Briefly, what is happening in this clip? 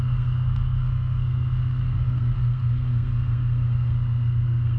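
Yamaha FJR1300 motorcycle's inline-four engine running steadily under way, a loud low drone over wind and road noise.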